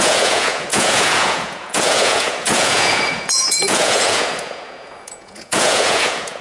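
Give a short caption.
Semi-automatic rifle shots from an M1 rifle and an AR-15 in .223.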